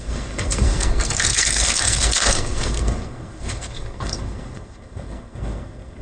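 2023 Topps Stadium Club baseball cards shuffled through in the hand: the cards sliding and rustling against each other, loudest about one to two and a half seconds in, then fainter.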